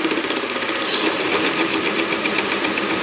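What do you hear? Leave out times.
Metal lathe running, its cutting tool facing the steel end of a rear axle shaft held by its flange in a three-jaw chuck.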